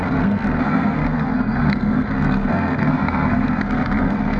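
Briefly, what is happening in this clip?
Suzuki LTR 450 quad's single-cylinder four-stroke engine running, heard close up from the front bumper.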